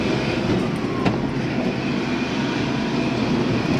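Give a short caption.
Car driving on an asphalt road, heard from inside the cabin: steady engine and tyre road noise, with a few brief clicks or knocks.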